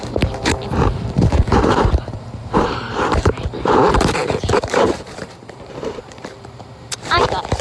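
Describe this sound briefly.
Close handling noise on a phone microphone.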